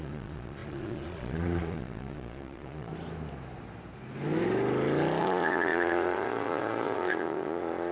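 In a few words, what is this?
car engine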